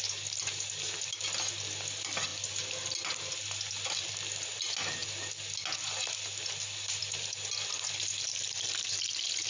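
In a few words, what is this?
frying eggs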